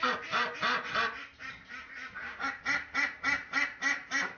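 Domestic ducks, a white Pekin and a Khaki Campbell, quacking in a rapid series of short, repeated quacks. The calls ease off for about a second partway through, then pick up again, faster, before stopping.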